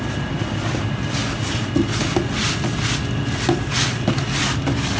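Gloved hands tossing seasoned cubes of raw beef in a plastic tub: soft slaps and rustles, with a few sharp knocks against the tub in the middle, over a steady low hum.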